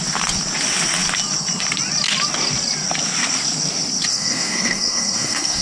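Steady high-pitched insect chirring, with scattered small clicks and rustles and one sharp click about two seconds in.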